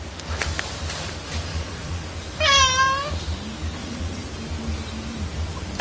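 Calico cat meowing twice, two short meows about three seconds apart.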